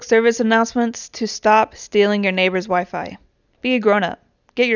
Speech > Solo speech
Funny PSA – Stop Stealing WiFi
A funny PSA reminding people (jokingly) to stop mooching off other people's internet. Perfect for light-hearted or comedy content. Script: "This is a public service announcement: stop stealing your neighbor’s WiFi. Be a grown-up. Get your own password — and maybe a little dignity too."
ComedyVoice, FunnyPSA, GetYourOwnInternet, PublicService, StayInYourLane, VoiceOver, WiFiThief